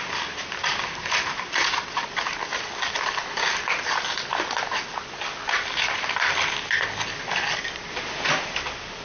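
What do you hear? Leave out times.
Hot Wheels blister package being handled and pried open: scattered small plastic crinkles, clicks and cracks.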